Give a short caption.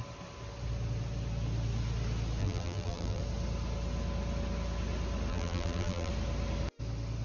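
A fishing boat's engine running steadily under way.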